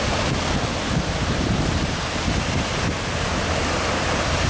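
Wind buffeting the microphone over the steady wash of surf on a beach.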